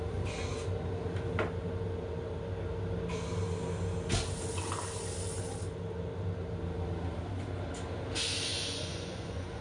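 M7 railcar toilet flushing: water sprays into the stainless steel bowl in several hissing bursts, the strongest about four and a half seconds in, with a sharp click about one and a half seconds in and another near the middle. A steady hum from the running railcar sounds underneath.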